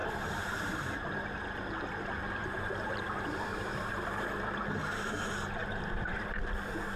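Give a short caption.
Scuba divers breathing through regulators, heard underwater.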